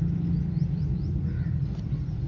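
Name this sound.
candy wrapper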